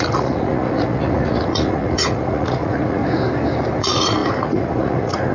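A metal fork clinking lightly against a plate about four times as rice is scooped up.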